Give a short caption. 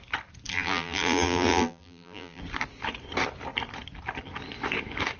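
Close-miked eating of spicy whelk, cucumber and noodle salad.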